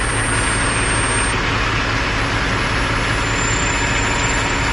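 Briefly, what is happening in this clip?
Heavy diesel engines of a CAT asphalt paver and a Kenworth dump truck running steadily as the truck tips asphalt into the paver.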